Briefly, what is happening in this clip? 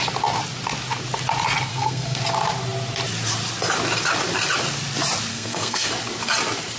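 Thick ground moong dal paste sizzling in hot oil in a non-stick kadhai while a metal spoon stirs and scrapes it around the pan in quick repeated strokes.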